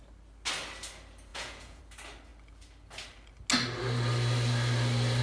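A few scuffs and knocks inside a steel mesh lift cage, then, about two-thirds of the way in, the homemade freight lift's electric motor starts with a sudden jolt and runs with a loud, steady low hum as the lift rises.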